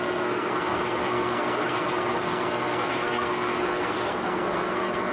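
A drill press running with a steady hum while a freshly sharpened single-flute 3/4-inch countersink cuts dry into aluminium, with no chatter.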